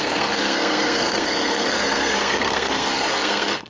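Toro hedge trimmer powered from a backpack battery, running steadily with its reciprocating blades cutting through shrub branches. It cuts off abruptly shortly before the end.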